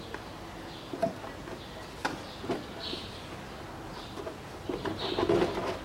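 Plastic clicks, knocks and rattles as the air filter housing is prised open by hand and the old air filter is worked loose, with the loudest knock about five seconds in.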